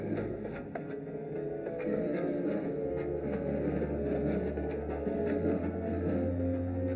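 Heavy military truck engine running as the truck drives close by, a low rumble that grows louder about two seconds in and changes pitch about three seconds in.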